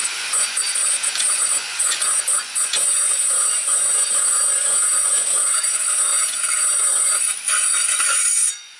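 Screwdriver tip pressed against a spinning hard drive platter, a harsh, high scraping that wavers as the tip gouges rings into the platter's magnetic coating. It breaks off briefly about eight and a half seconds in, then resumes.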